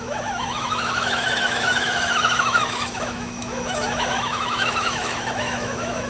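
Electric drive motor and gears of a 1/6 scale RC WC52 weapons carrier on an Axial Wraith chassis, whining as it drives forward and then reverses. The whine rises and falls in pitch twice with the throttle.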